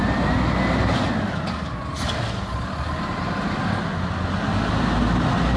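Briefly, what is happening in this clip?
Garbage truck's diesel engine running as it drives slowly along.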